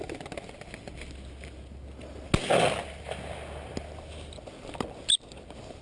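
A single loud, sharp crack, followed by about half a second of rushing noise. Near the end comes a shorter sharp click with a brief high chirp.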